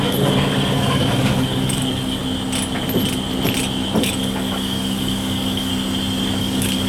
Building site Gartenstraße, Berlin - pulling tight the asphalt milling machine on a truck [I used the Hi-MD-recorder Sony MZ-NH900 with external microphone Beyerdynamic MCE 82]
Berlin, Germany, 21 June 2011